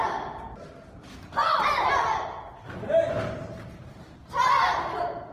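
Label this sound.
children shouting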